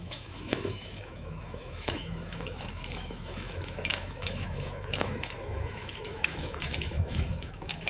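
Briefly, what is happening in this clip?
A run of irregular small clicks and clinks, like light objects being handled.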